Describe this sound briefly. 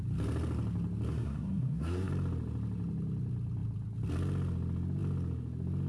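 Porsche Boxster 987's flat-six engine starting and running on the first test after a transmission and clutch reinstall. Its speed changes several times, with a few short knocks in the first two-thirds, before it settles into a steady run. The engine is running without load because the drive axles are disconnected, so it does not stall as the clutch and gears are tried.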